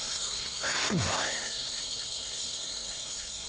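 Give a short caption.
Steady, high-pitched chorus of forest insects.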